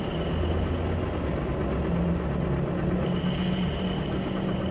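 Metal lathe running steadily with a motorcycle wheel spinning in it, a continuous machine hum and whir. A thin high whine comes in about three seconds in.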